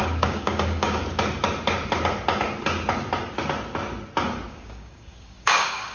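Rapid, evenly spaced knocks, about four a second, fading out over the first four seconds, then one louder sharp knock with a short ring near the end.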